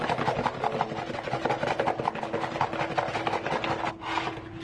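Baking soda shaken out of a cardboard box onto strawberries in a bowl: a fast, dense rattle of small clicks that eases off about four seconds in, with one last short shake.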